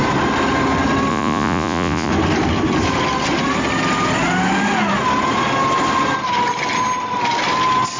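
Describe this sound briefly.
2010 DaDee Scorpion automated side-loader garbage truck running, with a steady high hydraulic whine as its arm works carts and short sliding changes in pitch as the arm moves.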